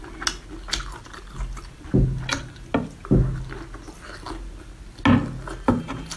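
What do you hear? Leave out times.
Close-miked eating sounds: chewing of braised baby octopus, with scattered sharp clicks and smacks.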